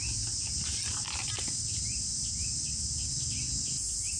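Steady high-pitched drone of an insect chorus, with a short rising chirp repeating about twice a second and a low rumble underneath. A few sharp crackles, like dry leaves rustling, come about half a second in.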